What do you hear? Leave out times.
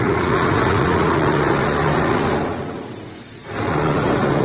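Corded electric demolition hammer chiselling into a brick wall: a short burst.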